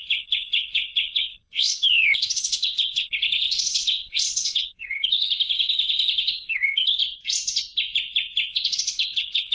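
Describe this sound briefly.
Looped bird-lure recording of kapas tembak bird calls: high, rapid chattering trills mixed with upward-sweeping notes.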